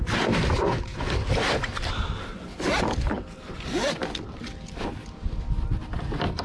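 Nylon webbing straps of a kayak seat being pulled through their plastic buckles and cinched tight: several brief rasps, with a few sharp clicks near the end.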